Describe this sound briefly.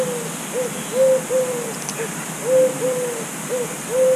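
A pigeon cooing: a repeated phrase of one short note and two longer notes, over and over at an even pace.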